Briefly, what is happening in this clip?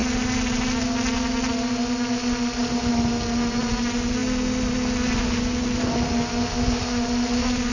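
Multirotor drone's electric motors and propellers buzzing steadily in flight, heard close up from the craft itself; the pitch holds, shifting slightly now and then.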